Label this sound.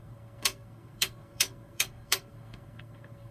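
radio switch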